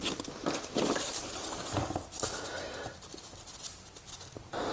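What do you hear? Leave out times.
Paper and double-sided tape being handled: quiet, irregular tearing and rustling with small clicks, as tape is pulled and paper pressed into place for a corner template.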